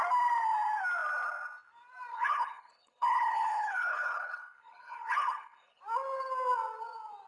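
Canine howling: three long, drawn-out wails that slide down in pitch, each followed by a short rising yelp.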